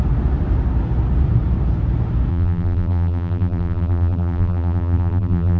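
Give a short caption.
Cabin noise of a BMW 330i at highway speed: steady low road and engine rumble.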